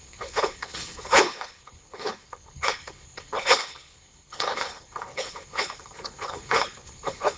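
Cap 111 long-pole oil palm sickle (egrek) hacking and rasping at the base of a frond and a short-stalked fruit bunch. It comes in sharp strokes about two a second, with a short pause near the middle. The bunch sits wedged tight against the frond and will not drop.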